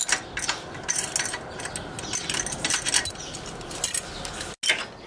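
Hand socket ratchet and vise-grip pliers clicking and clinking on a steel sway-bar end-link bolt as it is slowly backed out. The clicks are irregular.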